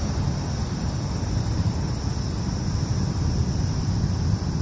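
Steady high-pitched insect chorus running without a break, over a low steady rumble.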